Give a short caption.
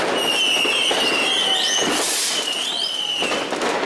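Street fireworks crackling and banging without a break.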